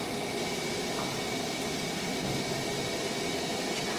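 Steady mechanical drone with a hiss and a faint high-pitched whine, as from a machine running in the workshop.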